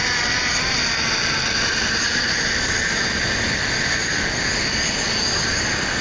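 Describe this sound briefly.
DJI Mavic Pro quadcopter's propellers whining steadily as it hovers in and sets down, over a steady hiss, the whole sound slowly getting quieter.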